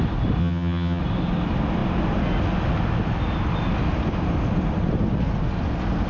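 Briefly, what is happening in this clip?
Steady city road traffic heard while driving: engines and tyre noise with a constant low rumble and no distinct horns or sudden events.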